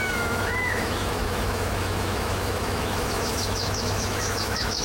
Soundscapes > Nature
Hawthorn ambience 04/22/2022
Magical sound around hawthorn tree in full bloom
farm-land, cat, sound-tree, hawthorn, bees, field-recordings, Sounds-trees, psychedelic, fairy-tree